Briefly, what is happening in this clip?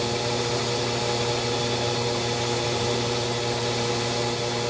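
Grizzly G0602 CNC lathe turning a titanium spacer at 1200 rpm with a carbide insert tool: a steady hum from the motor and spindle, with several even tones under a hiss of cutting, unbroken throughout.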